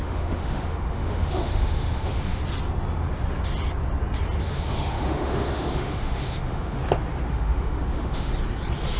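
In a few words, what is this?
spray can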